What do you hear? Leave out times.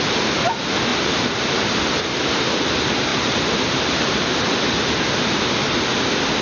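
Water pouring down a waterfall: a loud, steady rush.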